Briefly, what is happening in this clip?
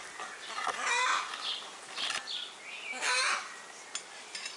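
Chickens clucking.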